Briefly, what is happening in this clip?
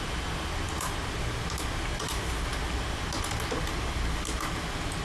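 Computer keyboard keys and mouse buttons clicking now and then: scattered sharp clicks, some in quick clusters of two or three, over a steady low hum.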